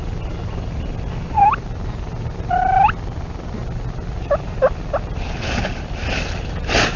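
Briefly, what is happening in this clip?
Wild turkey calling.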